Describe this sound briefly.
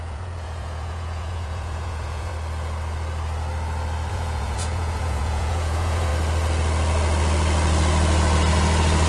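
KhTZ T-150K tractor's diesel engine running under load while pulling a tillage implement across a field.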